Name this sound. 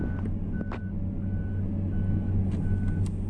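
heavy machinery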